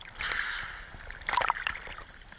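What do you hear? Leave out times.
Underwater sound picked up by a camera moving over a coral reef: water sloshing and swishing, broken by many irregular sharp clicks and crackles.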